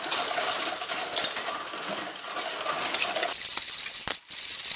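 Green plastic ladle stirring and scraping a thick chocolate agar-agar pudding paste around an aluminium pot: a continuous scraping with small knocks against the pot, broken briefly about four seconds in.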